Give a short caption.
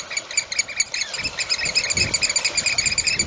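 Birds calling in a dense, rapid, continuous chatter.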